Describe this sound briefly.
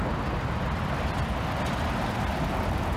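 Steady road traffic noise from passing cars, an even rushing sound with no single event standing out.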